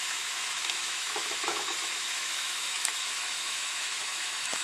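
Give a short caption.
Chicken taco filling and a flour tortilla cooking in pans on a camp stove: a steady frying sizzle.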